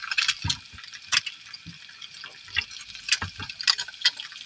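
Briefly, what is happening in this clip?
Egg frying in a little oil in a nonstick pan on a portable gas stove: a steady sizzle with irregular spitting pops and crackles.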